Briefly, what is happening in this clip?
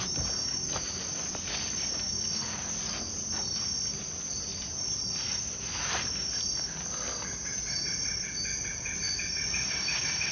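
Tropical rainforest insects: a steady high-pitched chorus with a rhythmic pulsing chirp.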